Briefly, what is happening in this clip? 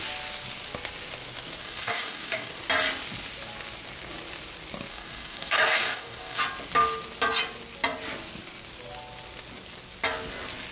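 Stir-fried noodles sizzling on a Blackstone steel flat-top griddle while metal spatulas scrape and clack against the plate, tossing and scooping the food. The sizzle gradually dies down, and the sharp spatula clacks come in irregular clusters throughout.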